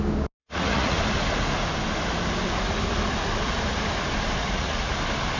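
For about a second, a city bus's diesel engine idles with a steady low hum. Then, after an abrupt cut, a spray fountain's jets fall and splash into its pool as a steady, even rush of water.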